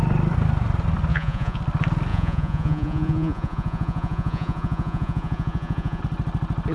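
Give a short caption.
Motorcycle engine running.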